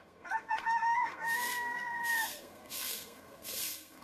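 A rooster crowing once: a choppy opening that runs into one long held note lasting about two seconds. Short swishing, hiss-like noises repeat during and after the crow.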